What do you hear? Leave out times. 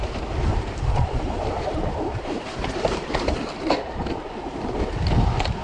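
Wind buffeting the microphone of a camera on a cyclocross bike ridden over packed snow, a steady rumbling rush mixed with scattered knocks and rattles from the bike and tyres.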